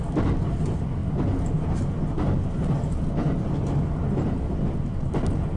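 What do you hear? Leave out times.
A new-model electric limited express train running at speed, heard from inside the passenger car: a steady low rumble with the wheels clicking repeatedly over rail joints.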